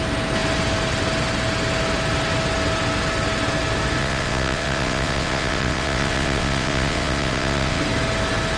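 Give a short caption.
Helicopter in flight heard from inside the cabin: a steady heavy rumble of rotor and engine with a steady mid-pitched whine over it.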